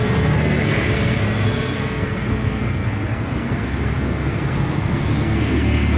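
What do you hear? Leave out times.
City street traffic.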